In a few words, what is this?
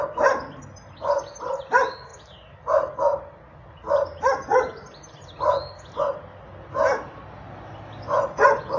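dog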